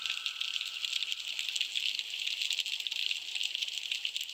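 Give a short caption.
Dense underwater crackle: a steady hiss of countless tiny clicks.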